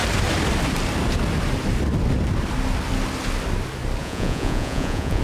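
Wind of up to 20 knots blowing across the microphone, with waves and water rushing past a sailing yacht.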